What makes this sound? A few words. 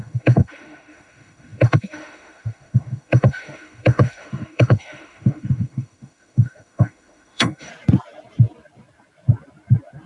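keyboard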